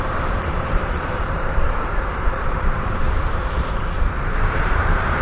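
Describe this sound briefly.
Boeing 777 freighter's GE90 jet engines at take-off thrust during lift-off and climb-out, a steady rushing roar.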